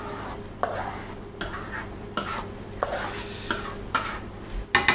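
A spatula stirring and scraping round a stainless steel wok through a thickening cornstarch sauce, one stroke about every three-quarters of a second. Near the end comes a quick clatter of sharp metal knocks.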